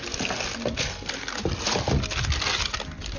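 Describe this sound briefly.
White packing paper rustling and crinkling as wrapped items are handled and pulled out of a cardboard box.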